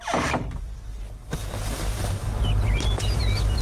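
Slow footsteps on a hard floor, sharp separate steps about a second apart, over a steady low rumble, with a few bird chirps about halfway through.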